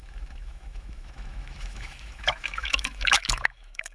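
Wind buffeting the microphone, then a burst of splashing as the camera-mounted landing net holding a trout is dunked into the water, after which the sound turns dull and muffled underwater.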